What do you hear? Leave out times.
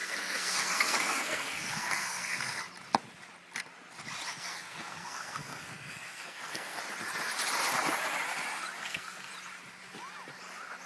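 1:10 scale electric 4WD off-road RC buggies racing on a dirt track.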